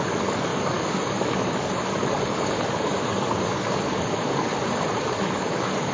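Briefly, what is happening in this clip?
A small rocky stream running steadily, water pouring over a low cascade into a pool.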